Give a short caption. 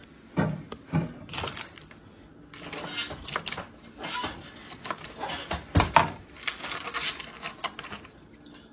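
Kitchen knife chopping asparagus spears into short sections on a cutting board.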